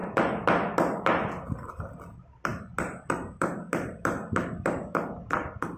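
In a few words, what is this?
mortar and pestle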